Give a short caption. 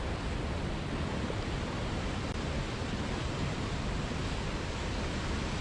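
Fast mountain river rushing over rocks in white-water rapids: a steady, unbroken rush of water.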